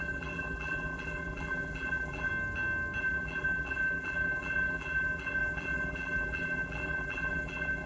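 Railroad grade-crossing warning bell ringing steadily, about two and a half strokes a second, with its flashing signals active while a stopped freight train holds the crossing.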